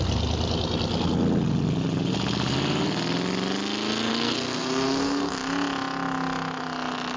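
Muscle car engine with a deep low rumble, then accelerating in one long pull: its pitch rises smoothly from about two seconds in, peaks around five and a half seconds in, then drops slowly as it eases off.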